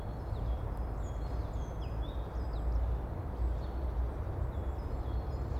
Tartu linna asutus Kalmistu, Kalmistu, Tartu, Estonia - Crows and Ravens in raveyard
Crows are chasing ravens in Tartu Raadi graveyard. ORTF 2xMKH8040